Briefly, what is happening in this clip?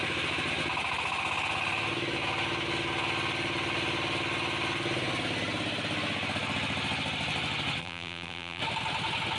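Dongfeng S1110 20 HP single-cylinder water-cooled hopper diesel engine running steadily and loudly, with a fast, even beat.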